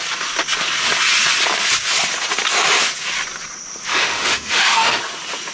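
Folding camp cot being pulled out of its fabric carry bag: uneven rubbing and scraping of fabric against the cot's frame, with a louder burst near the end as the cot comes free.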